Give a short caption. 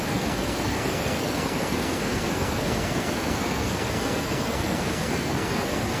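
River rapids: fast water rushing over rocks in a steady, unbroken roar of white noise.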